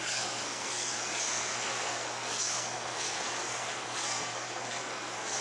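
Several 1/8-scale electric RC off-road buggies racing on a dirt track: a steady wash of motor, drivetrain and tyre noise, with brief high whines as cars pass.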